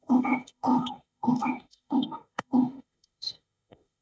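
A person's voice heard over a video call, in about five short, evenly spaced bursts, with silence between them.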